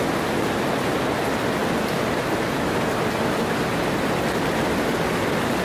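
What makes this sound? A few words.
rain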